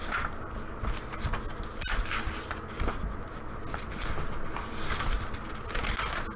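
Paper pages of a handmade booklet being turned and handled: a series of short rustling swishes, with a sharper tap about two seconds in and another near the end.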